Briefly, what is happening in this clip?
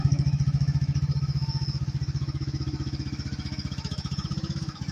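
HT10 mini excavator's engine running steadily under load while its hydraulic boom and bucket dig dirt.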